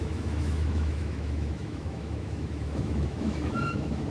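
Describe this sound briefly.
A diesel-hauled passenger train passing close by on the adjacent track.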